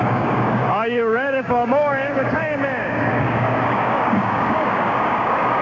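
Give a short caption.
A large stadium crowd in a domed arena cheering and clamouring, a dense steady roar of many voices.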